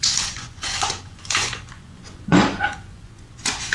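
Kitchen utensils being handled at a countertop: a series of short rustles and light clicks, with one louder knock about two and a half seconds in.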